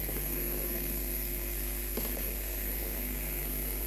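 Steady electrical mains hum, with a couple of faint clicks a little past halfway.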